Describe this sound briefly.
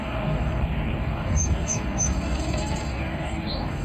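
Diesel engines of a river towboat pushing barges, a steady low drone with a constant engine tone throughout.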